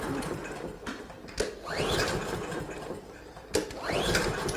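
Briggs & Stratton walk-behind lawn mower engine spun over by its recoil starter rope, three pulls about two seconds apart, each a click and a rising whir that dies away without the engine catching: a mower that won't start.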